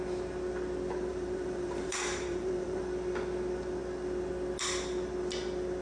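Brass pressure-washer pump parts clinking as they are handled: two sharp metallic clinks about one and a half and four and a half seconds in, a lighter one just after the second, over a steady low hum.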